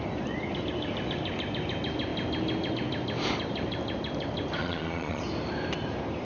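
Woodland birdsong: one bird sings a rapid, even trill lasting about four seconds, with other birds chirping around it over steady low background noise. A single sharp click about halfway through.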